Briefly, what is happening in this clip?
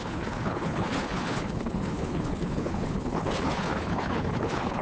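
Loud wind rushing over the microphone of a moving motorcycle, over the bike's running engine and road noise.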